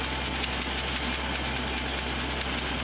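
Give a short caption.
Tractor engine running steadily, driving a boom-mounted hydraulic brush trimmer whose toothed cutter bar is working through brush, with a constant low hum and a dense mechanical rattle.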